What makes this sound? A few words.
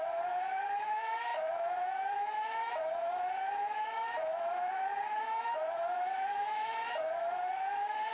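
siren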